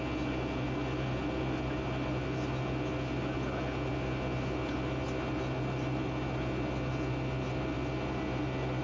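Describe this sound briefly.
Pratt & Whitney PW2000 turbofan of a Boeing 757-200 in the climb, heard from inside the cabin: a steady loud drone with several steady whining tones laid over it.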